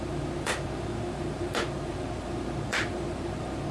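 A person snapping their fingers three times, about a second apart.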